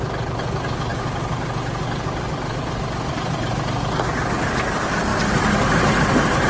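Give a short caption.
Mitsubishi Fuso Super Great heavy truck's diesel engine idling steadily.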